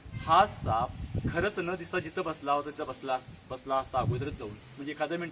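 Russell's viper hissing in a long defensive hiss, heard from about half a second in until about three and a half seconds in, under a man speaking.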